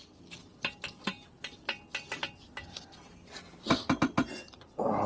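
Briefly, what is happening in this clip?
Light metallic clicks and knocks as gloved hands grip and work the finned flywheel fan of a Minarelli V1 50cc two-stroke moped engine on the bench.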